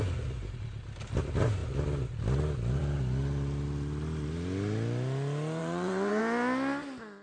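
Motorcycle engine revving: a few rough, clattering blips, then a steady note that climbs in pitch as it accelerates, drops suddenly near the end and fades out.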